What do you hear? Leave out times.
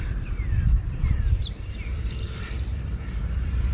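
Electric ducted-fan model F-16 jet flying past.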